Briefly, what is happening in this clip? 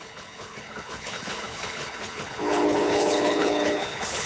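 Amtrak ACS-64 electric locomotive's multi-note horn sounding as the train passes at speed.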